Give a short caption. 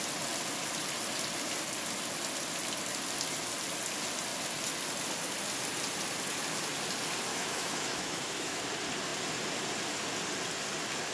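Steady rain falling on leaves and waterlogged, puddled ground: an even, unbroken hiss of rain.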